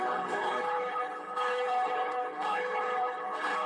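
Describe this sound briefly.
Several church bells ringing together in a full peal, their swinging strikes overlapping continuously.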